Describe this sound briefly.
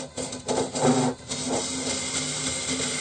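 RIKON 70-1218VS midi wood lathe running with a steady hum while a carbide-tipped turning tool cuts the outside of a spinning maple and mahogany bowl blank. The cut makes a rasping scraping noise that swells and fades as the tool is worked along the rest, with a few short breaks.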